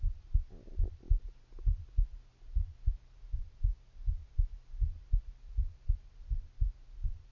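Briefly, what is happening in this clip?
A person's heartbeat.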